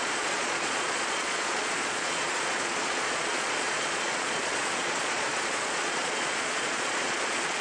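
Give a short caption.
Steady rush of falling and running water from a jungle waterfall and stream.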